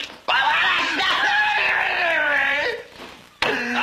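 A high-pitched voice crying out without words in two long wails that rise and fall in pitch. The first runs from about half a second in to about three seconds, and the second begins just before the end.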